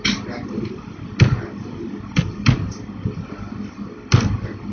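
Computer keyboard keys being typed: a handful of sharp, irregularly spaced clacks over a low background rumble.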